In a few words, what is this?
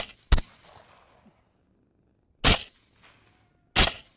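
rifle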